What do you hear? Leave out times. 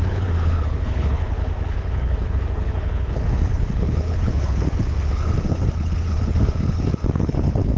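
Husqvarna Norden 901 parallel-twin engine running as the bike is ridden off-road, its pitch rising and falling with the throttle, over a steady low rumble of wind on the helmet microphone.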